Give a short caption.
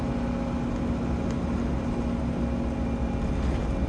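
Scania OmniCity double-decker bus running at speed, heard from inside the passenger saloon: its 9-litre five-cylinder diesel engine and road rumble.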